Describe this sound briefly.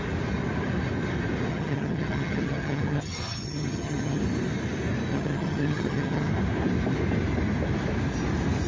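Freight train's gondola wagons rolling past close by: a steady, loud rumble and clatter of steel wheels on the rails.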